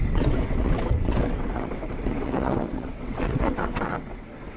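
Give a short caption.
Mountain bike rolling fast down a dry, sandy dirt trail: tyres running over dirt and stones and the bike rattling over bumps, with wind rushing over the microphone.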